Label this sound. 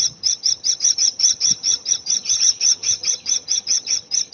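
parrot chicks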